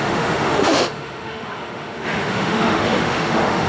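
Loud breathy hissing close to the microphone, with a short sharp burst of breath about a second in, then more breathy, half-voiced sounds.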